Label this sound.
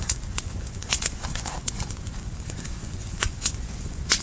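crackling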